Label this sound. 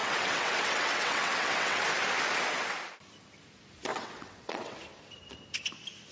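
crowd; tennis ball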